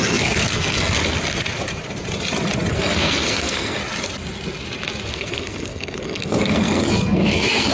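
Electric drift trike sliding across asphalt: the hard plastic rear wheel sleeves scrape and grind over the road, swelling and easing, with a louder stretch near the end.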